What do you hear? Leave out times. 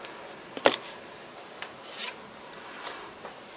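Trading cards being handled and laid on a wooden tabletop.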